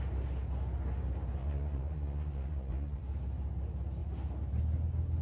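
A low, steady engine drone, its pitch and level stepping up slightly about five seconds in.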